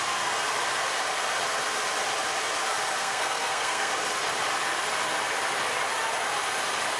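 Steady rushing of air blowers driving a foam-ball play structure's suction tubes and ball cannons.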